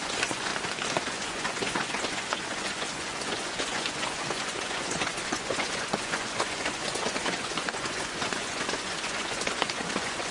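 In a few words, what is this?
rain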